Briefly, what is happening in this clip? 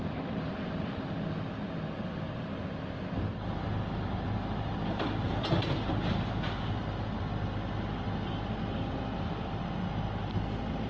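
Komatsu PC78UU excavator's diesel engine running steadily under load while it breaks down a masonry wall.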